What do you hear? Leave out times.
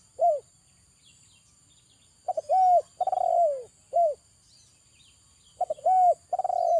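Spotted dove cooing.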